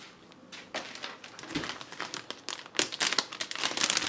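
Clear plastic bag of carrots crinkling as it is handled, in irregular crackles that start sparse and grow denser and louder near the end.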